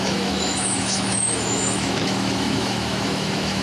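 Steady background hum in a room, a constant low tone over even noise, with a faint high whistle about a second in.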